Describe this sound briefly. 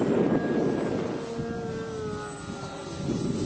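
Steady whine of an electric radio-controlled model airplane's motor and propeller, its pitch drifting slightly as it flies.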